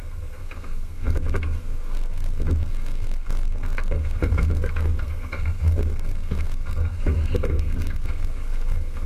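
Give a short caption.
Wind rumbling on the microphone of a small sailboat under way, with water sloshing and splashing against the hull.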